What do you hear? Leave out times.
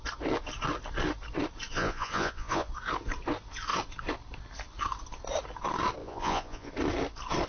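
Close-miked biting and chewing of frosty white carbonated ice, a dense run of sharp crunching cracks that goes on without a break.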